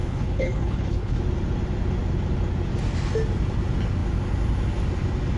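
Camper van's engine idling with a steady low rumble, heard from inside the cab. A few short, faint beeps come from the touchscreen stereo as its buttons are pressed, near the start and again about three seconds in.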